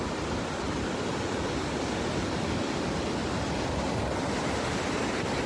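Steady rushing noise of ocean surf and wind.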